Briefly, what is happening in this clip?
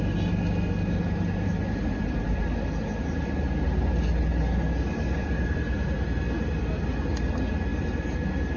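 City bus running over a bridge, heard from inside.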